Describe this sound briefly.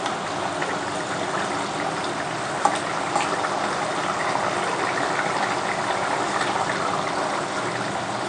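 Chayote kurma gravy boiling in a steel pan, a steady bubbling simmer as the vegetable cooks.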